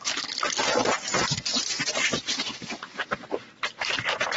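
A trading card hobby box being unwrapped and opened by hand: irregular rustling and crinkling of packaging, with many small clicks and scrapes of cardboard.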